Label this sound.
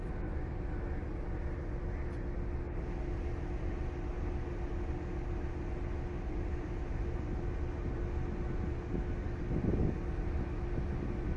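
diesel locomotive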